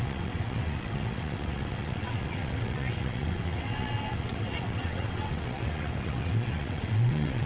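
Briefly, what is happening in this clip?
Engines of slow-moving parade vehicles running in a steady low rumble.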